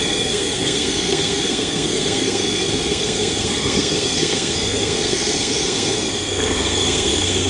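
Steady hiss from a gas-fired model vertical boiler as it is fired and raising steam.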